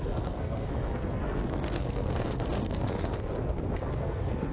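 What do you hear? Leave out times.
Steady, heavy wind buffeting on the microphone of a camera mounted on a road bike riding at race speed, a deep rumble with no tones.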